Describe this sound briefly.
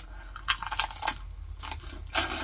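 Boiled crawfish shell being cracked and peeled by hand close to the microphone.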